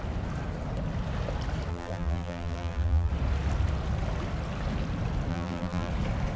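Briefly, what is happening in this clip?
Wind buffeting the microphone over choppy sea, a steady low rumble with the wash of waves.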